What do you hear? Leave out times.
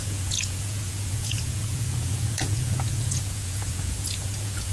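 Close-miked crunching and chewing of crispy fried tilapia: irregular sharp crunches and bites scattered throughout, over a steady low hum.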